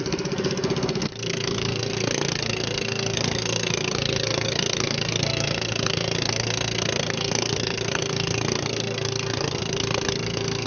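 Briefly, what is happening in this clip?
Boat engine of a small motorized fishing boat running steadily while underway, with a pulsing low drone and a hiss of wind and water.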